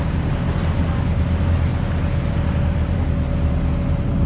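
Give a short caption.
Tour boat's engine running steadily under way, with the wake rushing and wind on the microphone.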